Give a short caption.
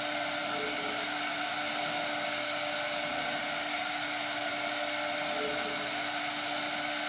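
Steady whir of running machinery.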